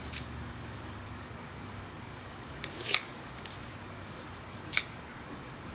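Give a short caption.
Insects drone steadily at a high pitch.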